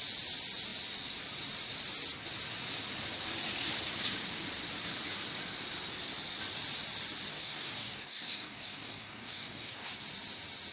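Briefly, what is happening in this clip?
Compressed-air paint spray gun spraying paint with a steady hiss.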